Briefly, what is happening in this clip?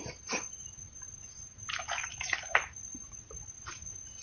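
Steady high-pitched drone of an insect in the forest, with a few soft rustles and taps from handling gear.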